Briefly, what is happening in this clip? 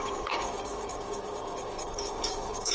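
Wire whisk scraping and clinking against the inside of a stainless steel saucepan as raspberry fruit paste is stirred while sugar is added.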